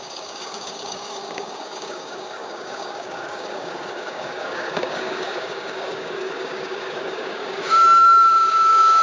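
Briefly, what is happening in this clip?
Live-steam garden-railway locomotive running along the track, with a steady steam hiss and rattle throughout.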